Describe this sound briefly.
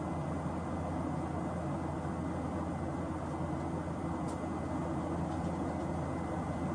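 Steady cabin noise of a Boeing 737-700 in flight, heard at a window seat beside its CFM56-7B jet engine: an even rushing roar with a deep hum underneath and a thin, steady high tone.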